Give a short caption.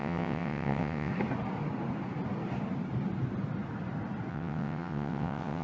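Steady road noise inside a moving car's cabin: tyres on the road and the engine running, with no break.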